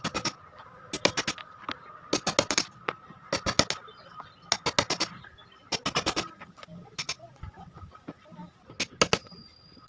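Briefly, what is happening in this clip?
Hammer tapping a prying tool to drive out old staples and tacks from a wooden sofa frame.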